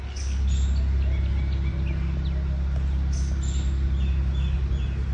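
Small birds chirping, short high calls again and again, over a steady low hum that sets in about half a second in and stops near the end.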